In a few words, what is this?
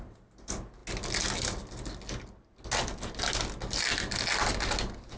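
card pack wrapper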